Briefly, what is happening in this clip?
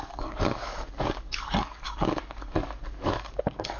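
A person biting and chewing a crunchy, powder-coated green snack stick, close to a clip-on microphone.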